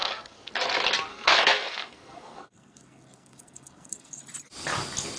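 Ice cubes clattering against each other and a plastic tub in three short bursts as a small dog roots through them with its snout.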